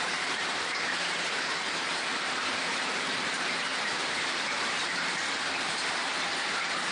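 Small cave creek at its headwaters trickling over rocks: a steady watery hiss with small splashes scattered through it.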